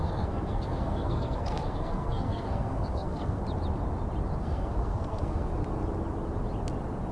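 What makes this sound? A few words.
chime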